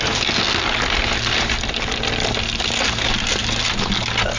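Rustling and crackling of a woven mat door covering and wooden pole being pulled aside to open a bark-and-veneer lodge, with a sharper click about three-quarters of a second in.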